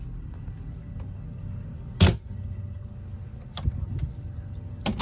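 A few sharp knocks over a low steady rumble. The loudest knock comes about two seconds in, a weaker one near four seconds, and two quick ones come near the end.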